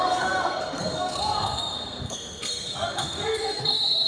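Basketball game sounds in a reverberant school gym: sneakers squeaking on the hardwood court, the ball bouncing, and players' and spectators' voices echoing around the hall.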